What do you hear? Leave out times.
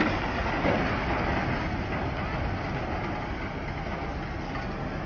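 Steel ship hulls grinding and scraping together in a collision.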